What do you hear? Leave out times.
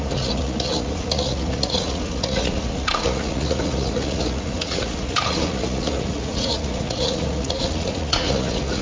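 A steel spoon stirring thick kadai paneer gravy in a pan, scraping and clinking against the pan. A few separate clinks come first.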